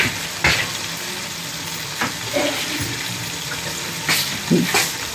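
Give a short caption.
Chicken pieces in yogurt sizzling faintly in a kadhai on a gas stove, with about five sharp clicks.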